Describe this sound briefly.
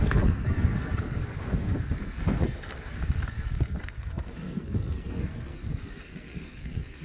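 Mountain bike riding fast down a dirt trail: the tyres rumble over dirt and roots while the bike knocks and rattles over the bumps, with wind buffeting the camera microphone.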